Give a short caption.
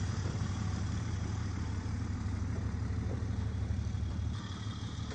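Pickup truck engine idling, a steady low hum.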